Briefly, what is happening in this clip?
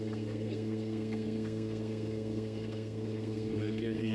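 A steady low electrical hum with several overtones, unchanging throughout.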